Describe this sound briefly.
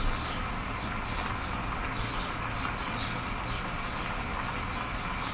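Wire whisk scraping faintly against a metal pot in repeated strokes as it stirs thickening milk pudding.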